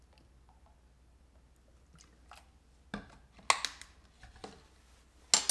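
Metal measuring teaspoon clinking and tapping against a mixing bowl as vanilla is tipped into custard: quiet at first, then a handful of separate clinks from about three seconds in, the loudest a brief ringing clatter near the end.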